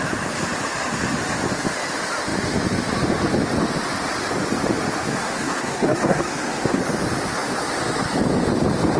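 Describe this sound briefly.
Waterfall plunging into a pool, a loud, steady rush of falling water, with spray and wind buffeting the microphone.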